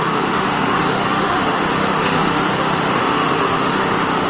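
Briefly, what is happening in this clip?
An engine running steadily at an even speed, a constant unchanging drone.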